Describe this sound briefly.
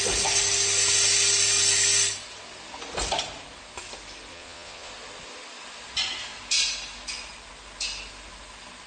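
Benchtop terminal crimping machine fitting EU plug pins to power-cable wires.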